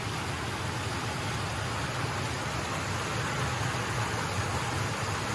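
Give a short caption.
Rushing water pouring over the steps of a concrete river weir, a steady loud roar of white water.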